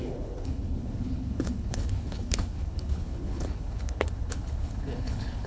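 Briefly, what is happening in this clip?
Footsteps and rustles on a wood-chip garden path, with scattered small clicks and crackles over a steady low rumble.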